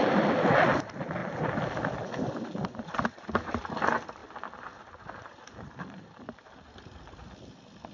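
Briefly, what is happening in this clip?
Mountain bike rolling fast down a dirt-and-gravel singletrack, heard from an action camera on the bike: wind rushing over the microphone with tyre and bike rattle.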